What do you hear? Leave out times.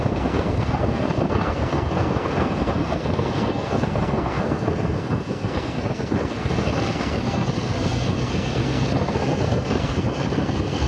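Motorcycle riding through traffic: the engine running under a steady rush of wind on the microphone.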